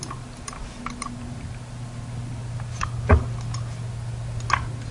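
Scattered clicks of a computer mouse and keyboard, the two loudest about three and a quarter seconds in and near the end, over a faint steady low hum.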